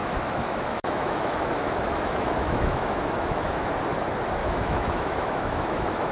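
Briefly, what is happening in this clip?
Muddy flash-flood water rushing down a normally dry gully: a steady rush of noise.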